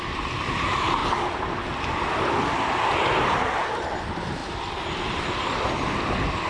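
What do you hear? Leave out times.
Steady wind rush on a GoPro Hero7 Black's microphone as a mountain bike is ridden.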